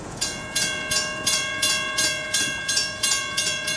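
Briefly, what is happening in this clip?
A car passes over the crossing.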